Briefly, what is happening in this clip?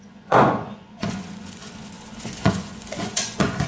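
Raw whole chicken being turned and rubbed by hand in a pan.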